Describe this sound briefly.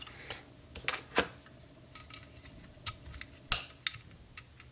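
Metal parts of a Rochester Quadrajet carburetor clinking and rattling as it is handled and a lever is fitted to its shaft.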